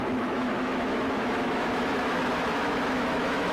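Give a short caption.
A field of stock-car V8 engines running around the oval, a loud, steady drone of many engines together.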